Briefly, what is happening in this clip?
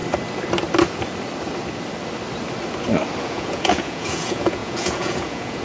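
A few scattered light clicks and knocks over faint room noise: handling of a camera tripod as its leg is set.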